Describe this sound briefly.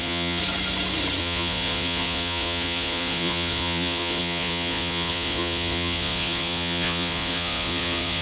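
Steady hiss of running water, unchanging throughout.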